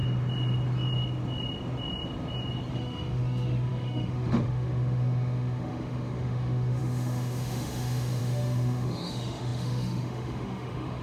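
Sydney Trains B-set electric train departing the platform, over a steady electrical hum. Door-closing warning beeps sound about twice a second for some four seconds, then a thud as the doors shut. A hiss follows, then faint squeals as the train begins to move.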